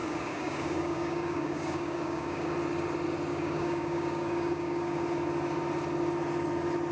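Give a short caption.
Caterpillar 420E backhoe loader's diesel engine running under load as the backhoe arm digs and swings.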